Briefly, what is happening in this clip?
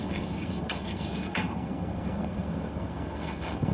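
Chalk writing on a chalkboard.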